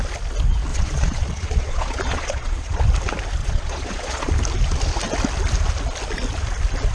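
Wind buffeting the camera microphone in an uneven low rumble that rises and falls, with small scattered ticks and water lapping at the rocky shore.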